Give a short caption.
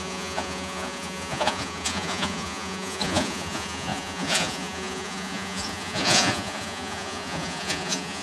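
Hitachi EX200 hydraulic excavator's diesel engine running steadily, with frequent sharp clanks and knocks of steel and rock as the machine works through a rocky cut.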